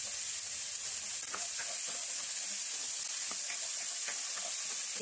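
Diced potatoes, carrots and onion sizzling steadily in hot oil in a pan, with a few light knocks of a spatula stirring them.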